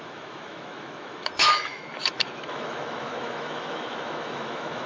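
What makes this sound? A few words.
air rifle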